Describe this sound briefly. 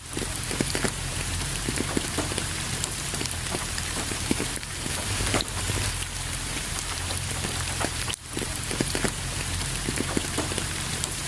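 Steady heavy rain falling on surfaces, a dense even hiss full of individual drop patter, that cuts out for an instant several times.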